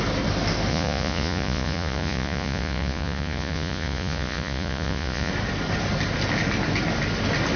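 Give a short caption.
Bombardier AGC regional multiple unit pulling away and moving off, its engines running with a steady low hum.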